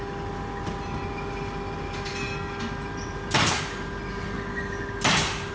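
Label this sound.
knocks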